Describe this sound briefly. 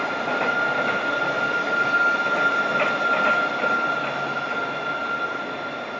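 Alstom Citadis tram passing close.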